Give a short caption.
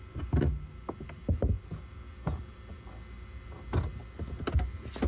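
Car trunk side trim panel and its carpet lining being pulled and worked by hand: a series of irregular knocks and thumps.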